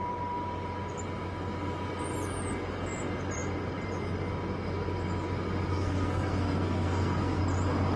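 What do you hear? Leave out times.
New Mexico Rail Runner Express push-pull commuter train passing on its bilevel coaches.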